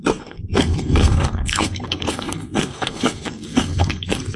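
A person chewing food close to the microphone: an irregular run of crunchy, crackling chews.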